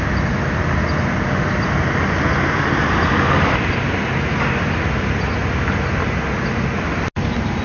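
Steady outdoor background noise, a low rumble with a hiss above it, broken by a split-second dropout near the end.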